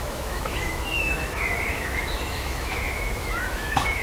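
Birds chirping in short, high whistled notes over a steady low outdoor rumble, with a single sharp click near the end.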